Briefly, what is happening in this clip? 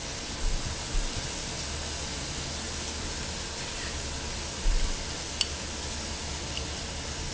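Meat sizzling on a hot grill plate, a steady frying hiss, with a few dull knocks of chopsticks and bowl.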